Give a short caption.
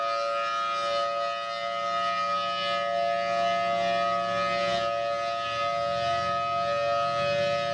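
Federal Signal Thunderbolt 1000T civil defense siren sounding the steady Alert signal.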